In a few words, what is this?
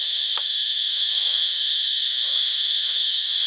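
insects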